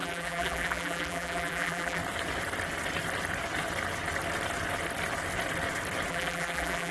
A close-up sound of tomato sauce bubbling aggressively.
soup, boiling